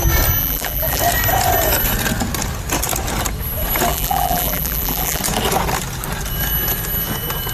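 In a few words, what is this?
toy truck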